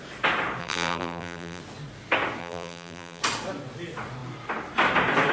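Hard clacks of billiard balls striking each other and the cushions, several sharp knocks a second or two apart, amid voices in the room.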